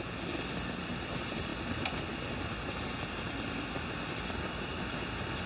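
Gas fire pit burning with a steady rushing hiss, with a constant high-pitched whine over it and one faint click about one and a half seconds in.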